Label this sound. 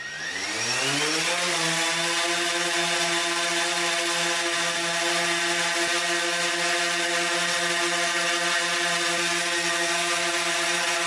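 drone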